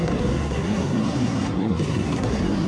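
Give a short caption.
Many motorcycle engines running at once, several revving up and down over a loud, steady din.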